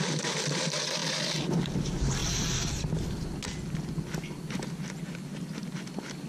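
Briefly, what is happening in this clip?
A baitcasting reel being cranked on two retrieves, with a few sharp clicks of tackle being handled.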